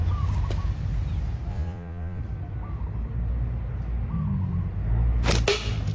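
A slingshot shot: a sharp snap about five and a half seconds in, the loudest moment, followed by a quick run of clicks and one more about a second and a half later as the shot strikes around the target. A low steady rumble of wind on the microphone lies underneath.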